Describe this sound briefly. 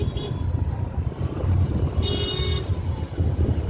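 Motorbike engine running and the steady rumble of slow, dense city traffic.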